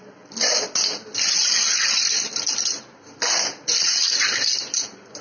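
Handfuls of wet clams lifted out of a pot of water and dropped into a wok of hot oil, splashing and sizzling in repeated bursts of a second or so each.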